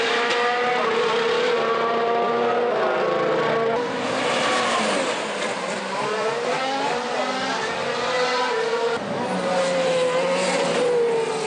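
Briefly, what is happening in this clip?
2017 Formula 1 cars' turbocharged V6 hybrid engines at racing speed, several cars passing one after another, their pitch climbing and falling in steps.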